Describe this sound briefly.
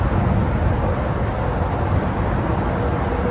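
Steady low rumble of freeway traffic crossing the I-5 bridge overhead.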